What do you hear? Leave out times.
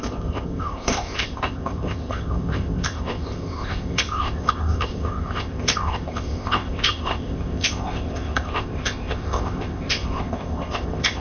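A person chewing and crunching a mouthful of dressed salad greens and tomato, with many irregular sharp clicks and smacks.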